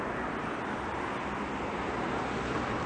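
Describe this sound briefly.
SGP/BBC-built electric railcar of the Budapest rack railway running along the track, its rolling and running-gear noise growing louder as it approaches and passes.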